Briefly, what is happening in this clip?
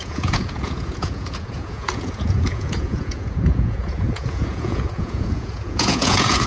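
A drill team's boots and rifles striking cobblestones in several sharp stamps.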